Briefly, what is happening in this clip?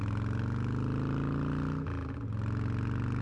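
Cruiser motorcycle engine running under way, heard from the rider's seat with wind noise.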